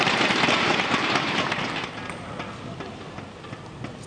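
Spectators clapping after a table tennis point, the applause dying away about halfway through and leaving low hall background.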